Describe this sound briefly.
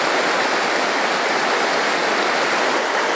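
Mountain trout stream running high, its water rushing over boulders and small cascades in a steady rushing noise.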